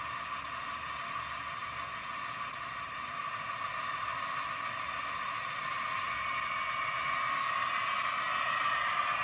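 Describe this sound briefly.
Roco model Northlander TEE train's digital (DCC) sound decoder playing a diesel engine sound through its small onboard speaker as the train runs.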